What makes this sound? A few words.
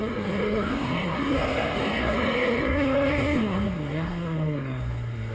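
snowmobile engine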